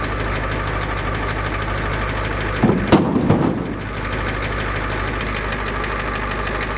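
A motor vehicle's engine running steadily at an even speed. About three seconds in there is a sharp knock with a short burst of louder noise.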